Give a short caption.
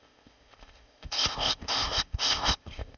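Craftsman cordless drill boring quarter-inch holes through a kydex holster shell.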